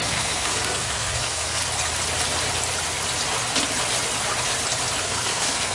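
Water running steadily in an aquaponics system, a constant splashing rush, with faint scattered clicks of grow-bed rocks being moved by hand.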